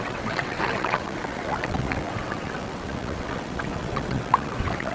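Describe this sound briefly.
Wind and water noise around a small fishing boat on choppy water, with scattered faint clicks and taps.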